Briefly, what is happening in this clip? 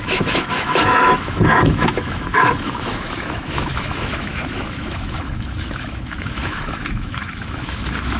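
A fish being handled aboard a plastic fishing kayak: scattered knocks, clicks and scrapes on the hull and deck.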